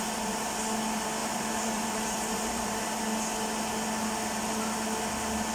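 Steady electrical hum of a ProtoTrak SM knee milling machine, holding a few constant tones while the knee is lowered to its set height, with no cutting.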